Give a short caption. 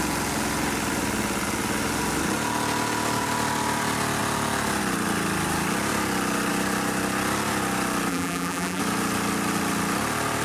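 LEGO V-twin vacuum engine running continuously over a steady airy hiss.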